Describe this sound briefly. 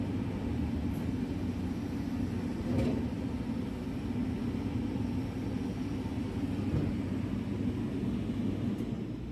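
Scania R tractor unit's diesel engine idling steadily.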